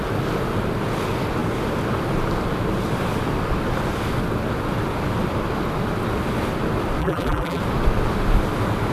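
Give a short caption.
Steady rush of wind on the microphone and water, with a low boat engine hum beneath.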